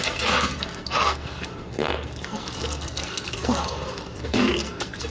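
Sporadic short splashes and drips of liquid, coming about a second or two apart.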